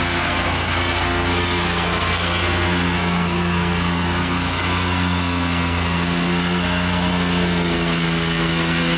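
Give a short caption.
Stand-on zero-turn lawn mower engine running steadily at mowing speed, a constant hum with small rises and falls as the machine moves.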